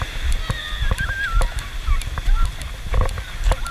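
Footsteps crunching on a sand-and-pebble beach, a step every half second or so. Over them come a few short, wavering bird calls, the clearest just after a second in.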